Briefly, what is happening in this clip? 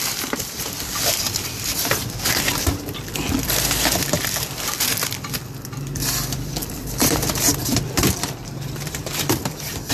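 A cardboard shipping box being opened and a bubble-wrapped appliance lifted out onto a workbench. There is rustling cardboard and crinkling plastic, with a string of knocks.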